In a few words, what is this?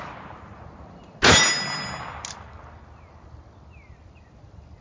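gunshots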